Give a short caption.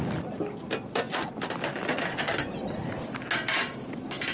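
Stainless steel fire-pit parts clinking and tapping as they are assembled: the flat top plate set down onto its posts and metal washers fitted over the post ends. A string of light metallic clicks.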